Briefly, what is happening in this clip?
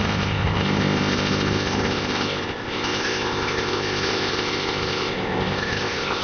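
Diesel engine of a 4x4 trial truck running under load as it crawls up a steep slope.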